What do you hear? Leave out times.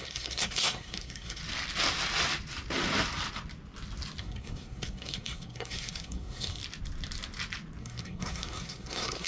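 Clear plastic packaging bags crinkling and rustling as parts are handled and unwrapped, with sharper loud crackles now and then and a couple of dull knocks.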